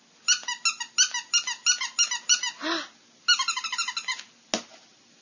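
Squeaky dog toy squeaking in two quick runs of short, high squeaks as a German Shepherd puppy chews on it, with a short pause between the runs. A single sharp knock comes near the end.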